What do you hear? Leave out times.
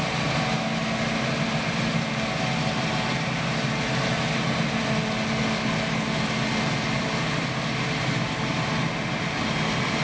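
CLAAS Jaguar 840 forage harvester running, a steady engine and machinery drone with a constant tone.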